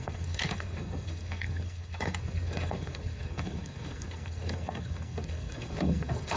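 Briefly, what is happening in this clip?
Scattered sharp plastic clicks and knocks, with rustling in short clusters, as toy mini wheelie bins are gripped by a plastic grabber arm on a pole, lifted and tipped into a plastic wastebasket. Light rain patters throughout.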